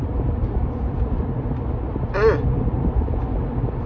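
Steady low rumble of a car cabin, with one brief wavering vocal sound from the man a little past halfway.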